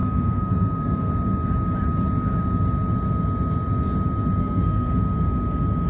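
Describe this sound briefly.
Airliner cabin noise during the climb: a steady, loud low rumble of jet engines and airflow, with a thin steady whine running through it.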